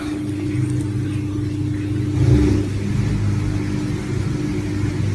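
A steady low mechanical hum with a faint steady tone, like a motor running.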